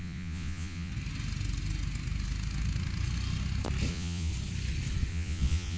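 Wind rumbling steadily on the microphone, with a faint hiss above it and one sharp tap about three and a half seconds in.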